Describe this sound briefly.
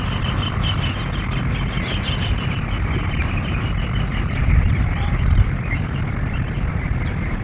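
Insects singing.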